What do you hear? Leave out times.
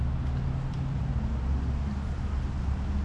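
A steady, low engine drone with a few held low tones over a background hiss.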